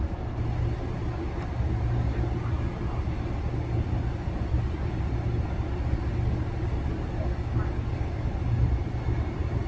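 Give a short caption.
Passenger train cars rolling slowly past on jointed rail, with a steady low rumble of wheels on the track.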